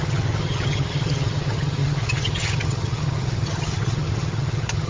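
A small engine running steadily with a fast, low throb. A few light clicks come about two and a half seconds in, and one more near the end.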